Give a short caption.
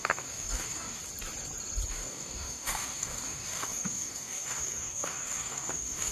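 Night insects, crickets, keeping up a steady high-pitched shrill, with scattered soft rustles and clicks of someone moving slowly through undergrowth.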